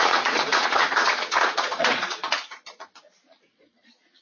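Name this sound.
applause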